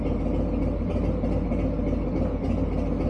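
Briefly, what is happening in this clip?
An engine idling steadily at an even speed, with no revving.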